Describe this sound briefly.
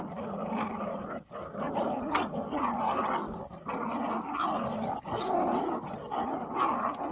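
Several pit bull puppies growling continuously as they bite and tug at a cloth dangled over them in play.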